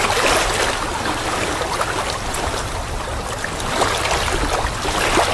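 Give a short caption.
Steady sound of sea water, gentle sloshing with many small splashes.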